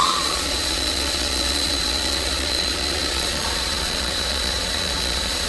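Star-delta motor starter changing over: a sharp contactor clunk about a third of half a second in as the delta contactor pulls in, followed by a steady low mains hum with a thin high whine from the energised contactors and the motor running in delta.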